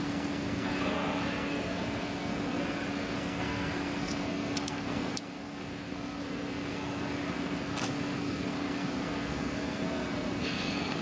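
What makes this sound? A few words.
mallet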